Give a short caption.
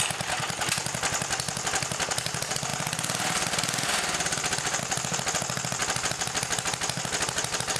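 A Briggs & Stratton single-cylinder flathead four-stroke minibike engine is started.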